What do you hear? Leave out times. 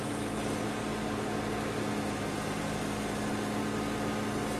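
A steady, low engine drone from the idling bucket truck and chipper. Cars pass on the road over it.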